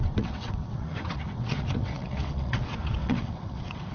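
Light scattered clicks and scrapes of a gloved hand feeling around in the rusty steel frame head of a 1960 VW Beetle, with one sharper click a little after three seconds in.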